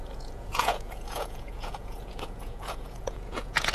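Close-up eating sounds: crisp battered fried fish being bitten and chewed, a series of crunches at uneven intervals with a cluster near the end.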